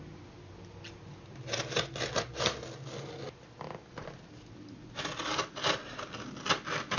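Cardboard shipping box being handled, scraping and rustling as it is slid and turned and hands rub along its taped sides, in two bouts of quick scrapes, about two seconds in and again from five seconds on.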